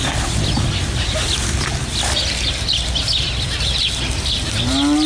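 A cow moos once near the end: one long call that rises slightly and then holds steady. Faint high chirps are heard before it.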